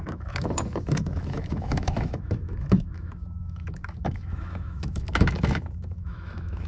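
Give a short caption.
Kayak motor gear being handled and set down: repeated knocks and thunks of hard plastic parts against a plastic crate.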